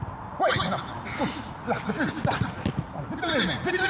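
A football struck hard about two and a half seconds in, a single sharp thud that is the loudest sound, with a fainter knock just after, among several short high calls from voices.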